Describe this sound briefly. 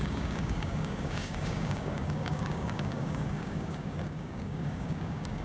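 Rainy city street ambience: a steady hiss with scattered small ticks and a murmur of voices.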